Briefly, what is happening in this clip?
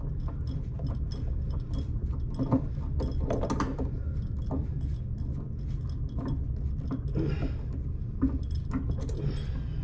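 Intermittent metallic clinks, clicks and rattles from plumbing work on a water heater, over a steady low hum.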